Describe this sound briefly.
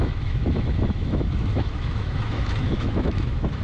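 Motorcycle under way on a sandy dirt track: the engine runs steadily, with heavy wind noise on the microphone.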